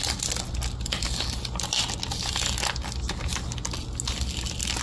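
Thin packaging wrap crinkling and tearing as a boxed notebook is unwrapped by hand, with irregular crackles, the sharpest about two seconds in.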